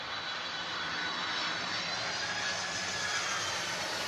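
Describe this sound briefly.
An aircraft flying over.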